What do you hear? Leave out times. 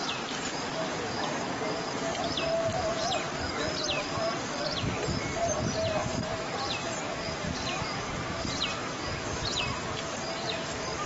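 Rural outdoor ambience.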